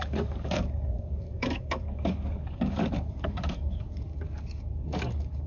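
Scattered soft knocks and clicks from fish and gear being handled in shallow water, over a steady low hum.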